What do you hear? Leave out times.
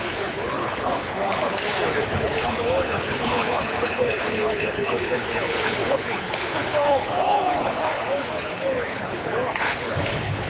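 Ice hockey arena game sound: a steady mix of voices from the crowd and players, with scattered knocks of sticks and puck.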